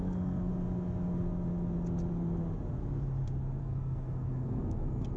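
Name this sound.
car engine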